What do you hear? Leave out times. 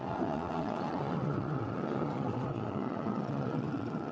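Duewag SL79 articulated tram running past on street track: wheel-on-rail rumble with a steady motor hum.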